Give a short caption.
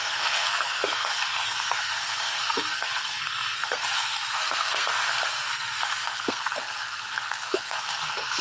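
Pomfret pieces frying in hot oil in a kadai.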